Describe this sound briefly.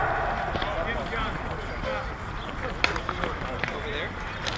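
Players' voices carrying across an open softball field.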